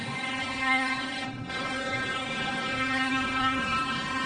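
Truck horn held in long, steady blasts on one unchanging tone, briefly broken about one and a half seconds in and again near the end.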